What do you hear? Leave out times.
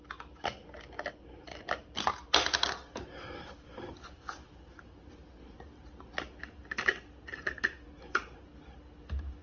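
Plastic cap and pour spout of an International Delight creamer bottle being worked off by hand: irregular clicks, snaps and short scraping rubs.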